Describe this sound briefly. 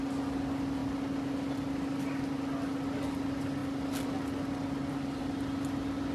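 A steady low mechanical hum holding one pitch throughout, over a busy street background.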